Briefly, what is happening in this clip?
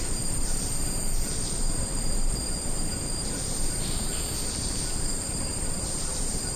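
Tropical rainforest insect chorus: a steady high-pitched drone at two pitches.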